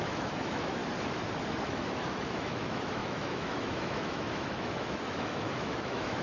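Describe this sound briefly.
Whitewater of a river waterfall and rapids pouring over rock ledges: a loud, steady rush of water that holds even throughout.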